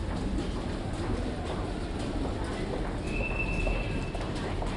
Ostbahnhof - Underground
Underground system at Berlin Ostbahnhof. Aporee Workshop CTM.
Berlin, Germany, 2 February 2010, ~16:00